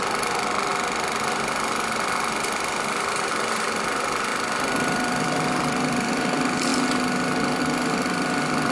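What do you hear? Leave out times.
1950s Marin film projector running steadily, its film transport mechanism making an even mechanical whirr.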